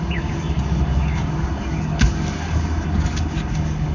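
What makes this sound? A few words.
digging tool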